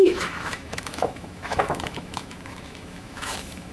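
A high, squeaky-toy squeal, imitating a squeaky rubber chicken, ends just after the start. Then come soft paper rustles and a few light clicks as a picture book's page is turned.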